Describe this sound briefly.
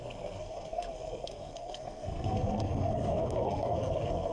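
Underwater sound of scuba diving.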